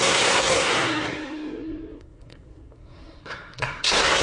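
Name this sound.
cordless drill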